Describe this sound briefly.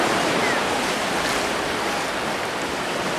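Small sea waves washing and lapping in shallow water at the shore, a steady rushing noise, with faint distant voices and children's calls of other bathers.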